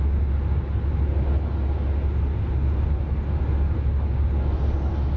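Cabin noise of a camper van cruising on a motorway: a steady low rumble of engine and tyres on the road.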